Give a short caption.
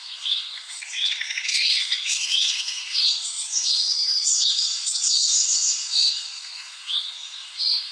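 Small songbirds singing in a continuous chorus of high chirps and trills.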